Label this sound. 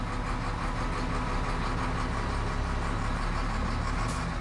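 wheel loader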